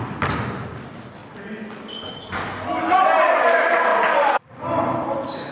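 Basketball game sounds in a large gym: a ball bouncing on the court, short high sneaker squeaks, and players' voices calling out. The sound cuts out abruptly for a moment about two-thirds of the way through and then picks up again.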